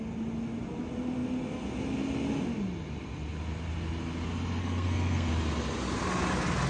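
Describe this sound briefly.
Street traffic: a motor vehicle's engine running nearby.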